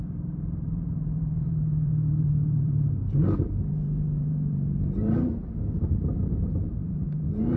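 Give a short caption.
Chevrolet Camaro ZL1 1LE's supercharged V8 heard from inside the cabin, cruising with a steady low drone.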